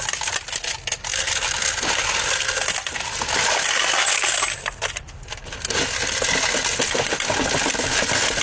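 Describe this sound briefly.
Loose brass cartridges clinking and rattling against one another as they are pulled out by hand and dropped onto a heap of rounds.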